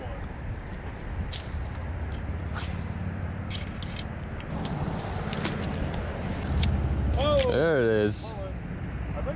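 Steady low outdoor rumble with a few light clicks scattered through it. About seven seconds in comes a short, wavering vocal sound from a person, the loudest moment.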